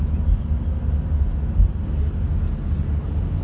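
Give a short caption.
Coach engine and road noise heard from inside the passenger cabin while the coach is driving: a steady low drone.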